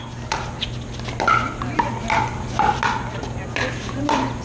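Pickleball paddles striking a hard plastic pickleball in a quick doubles rally: sharp pocks, about eight at uneven intervals.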